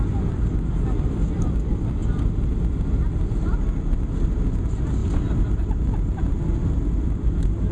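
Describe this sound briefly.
Steady low cabin rumble of a Ryanair Boeing 737-800 descending on approach with flaps extended, the engine and airflow noise heard from a window seat over the wing.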